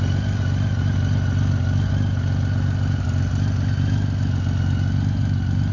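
1998 Honda Valkyrie's flat-six engine idling steadily while warming up, heard through Mach-T exhaust pipes with the baffles fitted.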